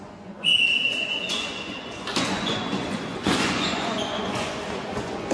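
Floorball game play in a large echoing sports hall. Sharp knocks of sticks and the ball ring out three times, with short high squeaks from shoes on the court floor. A high, steady shrill tone starts about half a second in and lasts about a second and a half.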